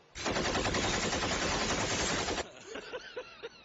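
A loud, rapid string of bangs, like automatic gunfire, lasting a little over two seconds and stopping suddenly. It is followed by a run of short vocal sounds.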